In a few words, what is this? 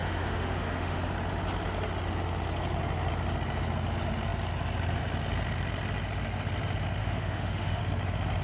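tractor engine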